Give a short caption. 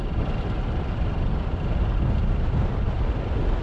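A car driving along a road: a steady low rumble of engine, tyres and wind.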